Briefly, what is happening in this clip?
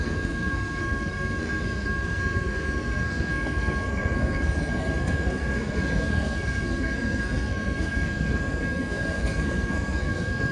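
Freight train cars rolling past on the rails: a steady rumble of wheels with faint clickety-clack and a few steady high-pitched ringing tones.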